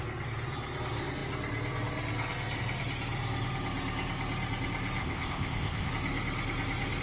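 Toyota MR2 Roadster's 1.8-litre four-cylinder engine idling steadily at the twin tailpipes, warming up after a cold start on a freezing morning.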